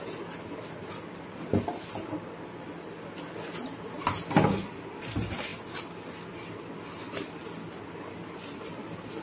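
Packing being pulled off a room heater: polystyrene foam pieces and plastic wrap rubbed and handled, rustling and crinkling, with sharp knocks and clicks that are loudest around four and a half seconds in.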